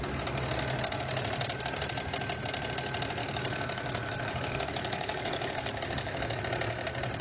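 A 3800 Series II V6 idling with a rapid, steady knocking from the engine bay. The video is titled as rod knock, but the owner doubts it is internal, and he finds it goes away when the AC is switched on.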